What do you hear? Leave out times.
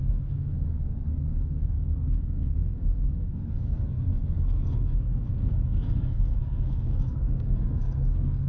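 Low, steady rumble of a car's engine and tyres heard from inside the cabin with the windows up, with a few light clicks.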